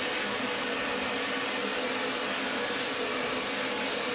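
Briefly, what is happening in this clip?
Vapor blasting (wet blasting) gun spraying a water-and-abrasive slurry with compressed air onto an aluminium motorcycle cylinder head inside the blast cabinet, a steady hiss that stays the same throughout, stripping off old carbon.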